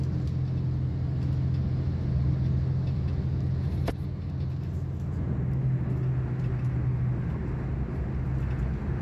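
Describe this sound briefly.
Inside the carriage of a V/Line diesel passenger train running at speed: a steady low drone of the train with wheel and track noise, unbroken throughout.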